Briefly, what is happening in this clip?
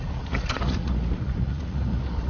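Mountain bike riding down a dirt singletrack, with wind buffeting the action camera's microphone as a steady low rumble. Tyres crunch on the dirt and the bike gives scattered clicks and rattles over the bumps.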